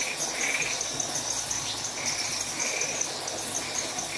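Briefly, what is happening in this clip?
Night chorus of frogs and insects: a steady high insect trill throughout.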